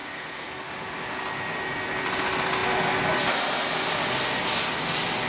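Wire mesh welding machine running: a steady mechanical din with a few faint steady tones, and short stretches of hiss that start and stop about two and four and a half seconds in.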